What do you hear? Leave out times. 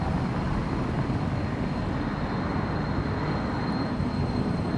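Bombardier Variotram low-floor tram rolling slowly past at close range: a steady rumble of wheels on the street rails.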